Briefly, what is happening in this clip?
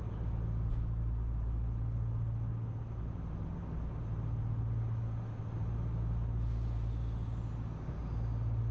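Enshu Railway electric train (set 2004F) running between stations, heard from inside the front car: a steady low hum of motors and wheels on the rails that dips briefly a few times.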